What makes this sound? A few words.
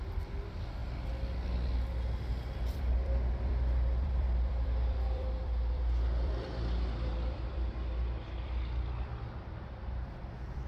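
truck engine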